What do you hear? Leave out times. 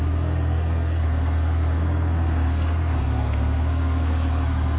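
Liebherr crawler loader's diesel engine running steadily while the machine pushes into brush and stumps with its root rake, a deep drone with small shifts in pitch. Occasional light clicks ride over it.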